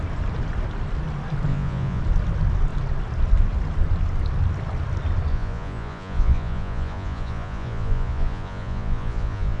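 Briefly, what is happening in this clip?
Shallow mountain river running over a stony bed: a steady rush of water. A few short bird calls sound over it.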